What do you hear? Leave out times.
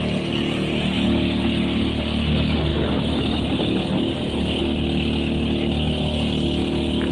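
Outrigger fishing boat's engine running steadily under way.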